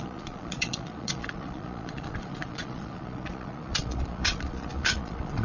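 Plastic housing and front panel of a Carel IR33 controller being pressed together by hand: a handful of sharp plastic clicks and snaps, the loudest about four seconds in, with smaller rattles between.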